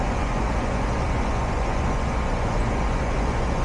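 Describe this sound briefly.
Heat-pump outdoor unit running steadily: its condenser fan and Copeland scroll compressor make a constant low hum with an even whooshing noise over it.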